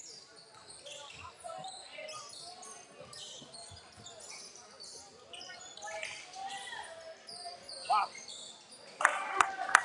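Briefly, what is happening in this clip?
Basketball game sounds in a gymnasium: a ball being dribbled on the hardwood floor, shoe squeaks and crowd voices echoing in the hall.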